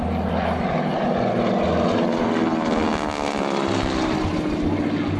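North American Harvard's Pratt & Whitney R-1340 radial engine and propeller passing low overhead, growing louder to a peak partway through, then dropping in pitch as the aircraft goes by.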